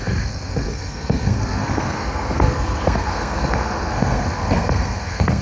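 Footsteps on the wooden plank floor of a covered bridge: irregular hollow knocks about once a second, two of them louder, over a faint steady background hiss.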